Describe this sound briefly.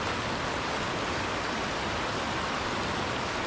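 Shallow creek water running over rocks and stones: a steady, even rush.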